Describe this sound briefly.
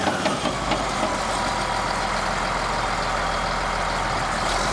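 Caterpillar D7R crawler bulldozer's diesel engine revving up and down several times as the machine tracks and turns, with a high whine that rises and falls with the revs over a steady low rumble.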